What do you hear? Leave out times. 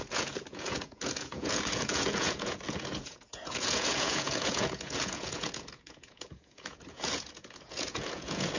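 Tissue paper rustling and crinkling as it is handled in a cardboard shoe box, with the box's cardboard tabs being worked. It comes and goes with brief pauses.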